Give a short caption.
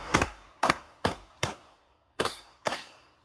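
Pistol fired in rapid strings: about twenty sharp shots in quick pairs and runs, with short pauses between groups of shots.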